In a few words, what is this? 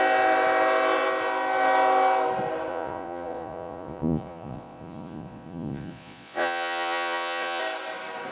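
train horn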